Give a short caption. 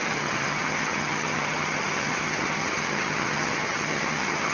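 Steady, even outdoor background hiss with no distinct events: no club strike or voices.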